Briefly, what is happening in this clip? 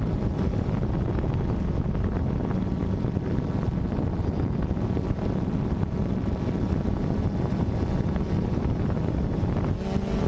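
Multirotor drone's electric motors and propellers buzzing steadily, recorded on board, mixed with heavy wind and propeller-wash noise.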